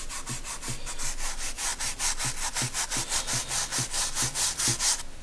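A toothbrush scrubbing back and forth over a vehicle interior part soaked in Purple Power degreaser, in quick, even strokes several times a second. The scrubbing stops about four and a half seconds in.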